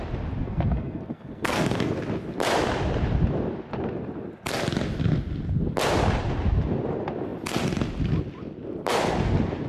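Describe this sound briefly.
Gaoo 'Hammer' firework shooting into the sky.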